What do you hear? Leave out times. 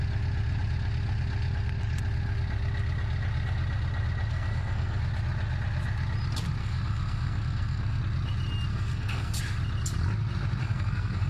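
Scania V8 diesel truck engine idling steadily, heard up close at its side exhaust pipe.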